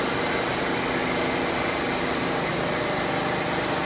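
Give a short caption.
Pullman Standard R46 subway train pulling into an underground station: a rumble of wheels on the rails, with the motors' whine falling in pitch as it slows.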